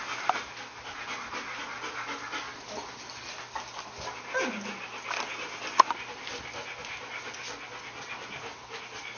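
Two-week-old Old German Shepherd puppies stirring awake, with soft breathing noise, one short whine that falls in pitch about four and a half seconds in, and a sharp knock a second or so later.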